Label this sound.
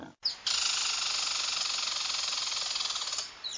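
animal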